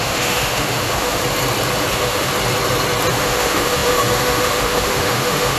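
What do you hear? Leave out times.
Model GP9 diesel locomotive's onboard sound system playing a steady diesel-engine idle.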